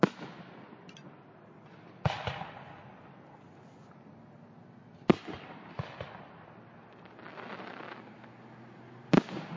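Aerial fireworks shells bursting: five or six sharp bangs a couple of seconds apart, several trailed by crackling, with a short stretch of crackle between bursts.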